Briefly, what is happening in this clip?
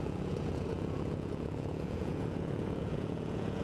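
Vespa scooter engine running while riding, mixed with the engines of a group of motorcycles following close behind.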